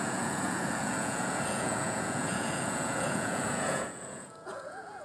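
Hose-fed propane blow torch burning with a steady, loud hiss of gas and flame, which drops away sharply about four seconds in as the torch is turned down or pulled back.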